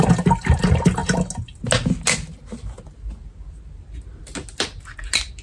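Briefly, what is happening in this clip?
Water being poured from a small plastic water bottle into a large plastic gallon water jug, in two long pours. The pours are separated by quiet stretches with a few clicks of plastic bottle handling.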